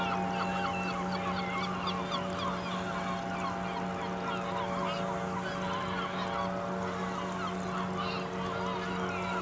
Cais da Estiva, Porto, Portugal - Cais da Estiva, Porto
Cais da Estiva, Porto. Mapa Sonoro do Rio Douro. Ribeira, Porto, Portugal. Douro River Sound Map
July 2011